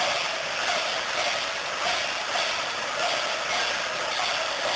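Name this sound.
crowd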